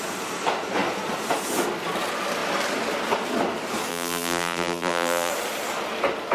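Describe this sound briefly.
Kintetsu electric train moving through the station, its wheels clattering over rail joints and points.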